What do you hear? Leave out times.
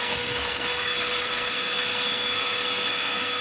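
Vacuum cleaner running steadily with a high whine, its bare hose end sucking up a pile of dust and grit from a wooden floor.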